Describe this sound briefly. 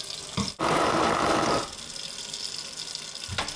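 Kitchen faucet running water into a plastic shaker cup.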